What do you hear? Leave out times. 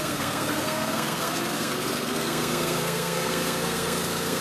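Truck engine running steadily.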